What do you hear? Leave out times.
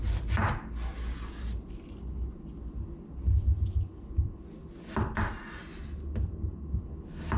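Chef's knife cutting a raw potato into wedges and sticks on a wooden cutting board.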